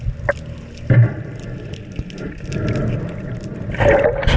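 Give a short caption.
Muffled underwater noise picked up through an action camera's housing.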